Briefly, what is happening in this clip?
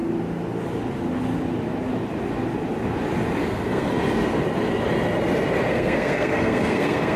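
R46 subway train pulling out of an underground station.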